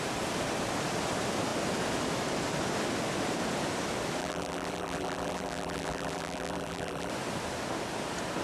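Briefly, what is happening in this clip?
Ocean surf washing onto a beach: a steady rush of breaking waves.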